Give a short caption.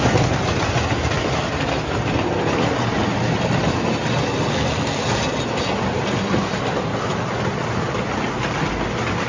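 Three-rail tinplate model trains running around the layout: the locomotive motors whir and the wheels clatter over the track in a steady rumble.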